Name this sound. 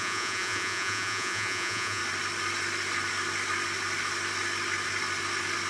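generator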